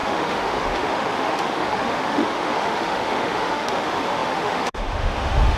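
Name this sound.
dog, river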